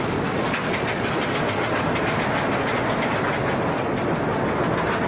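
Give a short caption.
Steel dive-coaster trains running on the track.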